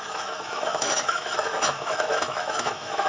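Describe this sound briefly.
A metal spoon stirring melting sugar and water in a stainless steel saucepan on the hob, with a steady scraping and a few sharp clinks of the spoon against the pan.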